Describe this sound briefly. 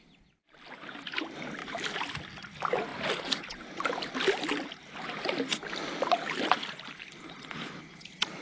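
Kayak paddle strokes in calm lake water.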